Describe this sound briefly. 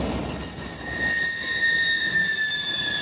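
A diesel freight locomotive sounds its horn in a few blasts over a low engine rumble as it nears and passes.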